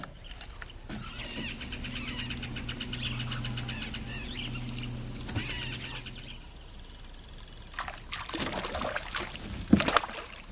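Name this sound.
trolling motor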